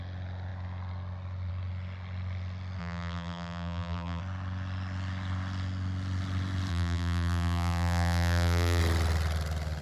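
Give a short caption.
Cessna 150L's Continental O-200 four-cylinder engine and propeller at full power on takeoff and climb-out.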